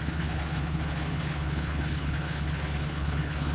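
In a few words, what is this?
truck engine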